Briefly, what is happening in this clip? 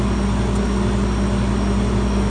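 Steady low hum with a faint hiss under it, unchanging throughout.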